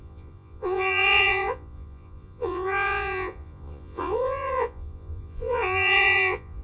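A cat meowing repeatedly: four drawn-out meows, each just under a second long, about a second and a half apart, with a fifth starting at the end.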